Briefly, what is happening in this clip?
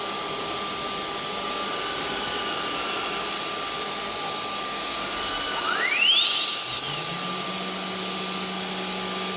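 CNC aluminium-profile machining centre running with a steady whine.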